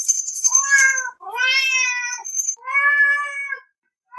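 Domestic cat meowing four times in a row.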